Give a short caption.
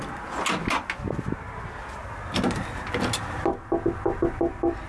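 Knocking and banging on a locked house door: a few scattered thumps.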